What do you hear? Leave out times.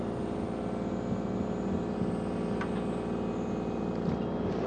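Kubota U35-4 mini excavator's diesel engine running steadily under the whine of the Express Steel brush cutter's blade.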